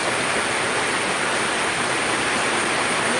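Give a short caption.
Steady hiss of a gas stove burner on a high flame under a covered aluminium pot that has come to the boil.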